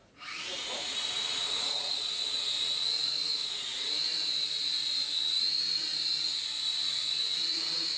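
Syma X5C quadcopter's four small brushed motors and propellers spinning up about half a second in, the pitch rising quickly, then a loud, steady high whine with a slight waver as it lifts off and hovers.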